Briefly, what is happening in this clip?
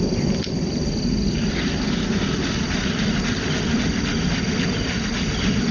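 Outdoor stream-side ambience: insects buzzing steadily at a high pitch, with a low rush of water underneath.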